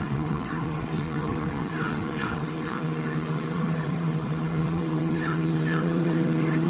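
Small songbirds chirping in short, high phrases about once a second, over a steady low mechanical hum.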